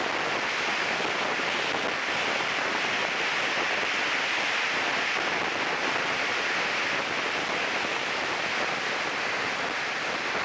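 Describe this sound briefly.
Steady rush of air buffeting the wing-mounted camera on a radio-controlled F9F-6 Cougar jet in flight, with the thin, high whine of its 100N-class model jet turbine.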